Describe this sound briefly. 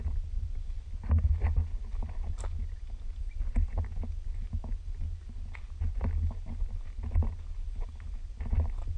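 Footsteps on a rocky dirt and gravel trail, many uneven steps, over a continuous low rumble on the microphone from it being carried while walking.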